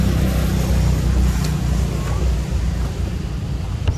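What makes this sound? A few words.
ambient noise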